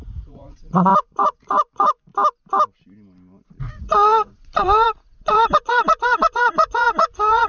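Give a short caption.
Hand-held goose call blown in a string of short honks and clucks.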